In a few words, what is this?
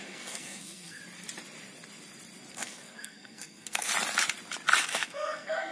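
rooster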